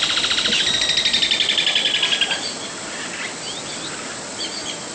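Outdoor rural ambience: a steady high insect drone, with a fast pulsed trill over the first two and a half seconds, then a few faint bird chirps.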